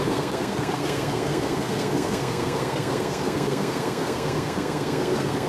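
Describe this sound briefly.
Steady rushing noise, like flowing water, with faint scattered clicks as boiled crab shell is picked apart by hand in a clay pot.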